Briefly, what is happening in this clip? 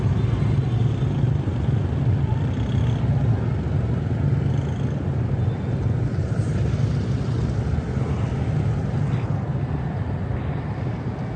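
Car driving through city traffic: a steady low road rumble with general traffic noise around it.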